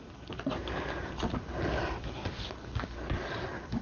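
Oracle cards being laid down one by one on a cloth-covered table: soft slides and light taps, with a sharper tap a little after three seconds in.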